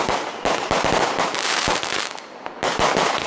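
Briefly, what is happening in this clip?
Consumer fireworks going off in quick succession.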